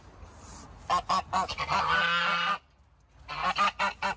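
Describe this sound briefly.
Several domestic geese honking in quick repeated series.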